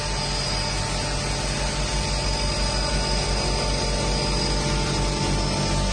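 Turboprop seaplane's engines and propellers running, heard from inside the cabin while the pilot works the overhead power levers on the water: a steady drone with a high whine and a throbbing low beat.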